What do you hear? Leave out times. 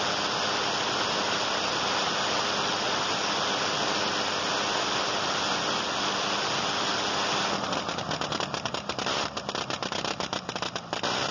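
1918 Gnome rotary aircraft engine running on a test stand, spinning its propeller.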